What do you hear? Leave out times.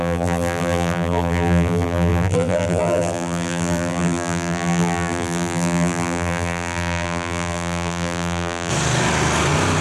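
Supercharged methanol-fuelled hot-rod pulling engine running hard under load while pulling the sled, its pitch swinging up and down as the revs surge.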